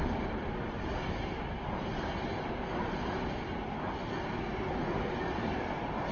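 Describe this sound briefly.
Class 390 Pendolino electric train passing through the station without stopping.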